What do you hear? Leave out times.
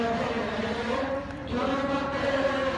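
Men's voices chanting a noha, a Shia lament, in long held, wavering notes.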